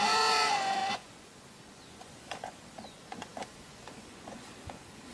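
Sony Video Walkman's Video 8 tape mechanism motor whining for about a second as the unit powers up with a tape loaded, its pitch wavering slightly, followed by a few faint clicks.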